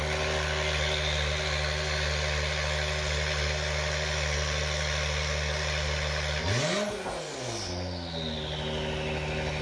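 2017 Acura NSX twin-turbo V6 idling steadily through an ARMYTRIX titanium exhaust. About six and a half seconds in it gives one quick rev blip that rises and falls back to idle, with a high whine fading away after it.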